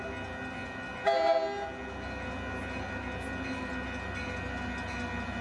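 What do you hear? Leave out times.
A diesel locomotive's horn sounds a series of about six short blasts as a commuter train approaches, while a railroad crossing bell rings.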